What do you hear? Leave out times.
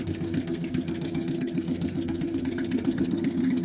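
1973 Datsun 620's 1.6-litre four-cylinder engine, running on a Weber carburettor through a straight exhaust, idling steadily.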